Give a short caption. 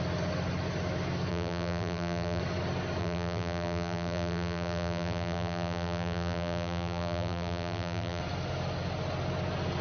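John Deere 5045E tractor's three-cylinder diesel running steadily under load, driving a John Deere MX8 rotary cutter through the PTO while bush hogging, with a steady high whine above the engine note.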